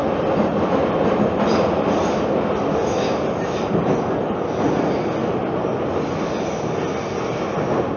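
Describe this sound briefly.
Tbilisi Metro train running between stations, heard from inside the carriage: dense steady running noise with a steady whine on top.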